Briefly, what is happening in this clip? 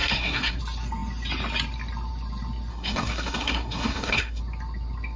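Water bubbling and gurgling in a large glass water bubbler as a dab is drawn through it, in uneven bursts of bubbling that come and go with the pull.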